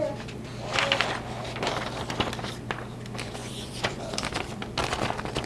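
Plastic laminating pouch and sheet of paper rustling and crinkling as they are handled, with irregular small crackles and clicks.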